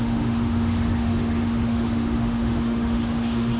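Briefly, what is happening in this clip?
A machine hums steadily at one low pitch, with faint scattered clicks and rustles over it.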